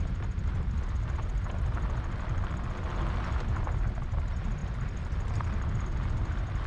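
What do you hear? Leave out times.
Wind buffeting the microphone and bike tyres rolling over a dirt road while riding: a steady low rumble with scattered small ticks.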